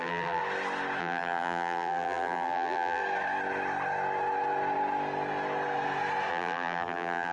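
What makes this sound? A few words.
car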